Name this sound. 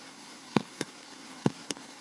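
audio crackle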